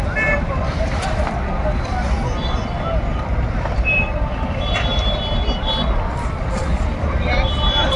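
Steady low rumble with faint, indistinct voices in the background and a few short high tones.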